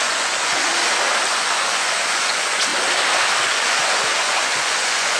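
Steady rush of running water in a polar bear's pool, with a few small splashes as the bear moves in the water against a plastic float.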